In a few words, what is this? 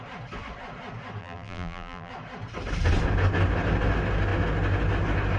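diesel engine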